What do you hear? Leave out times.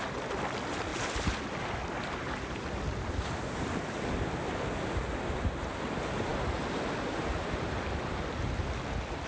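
Ocean waves washing over and around shoreline rocks, with a steady low rumble of wind on the microphone.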